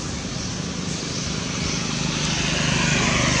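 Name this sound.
engine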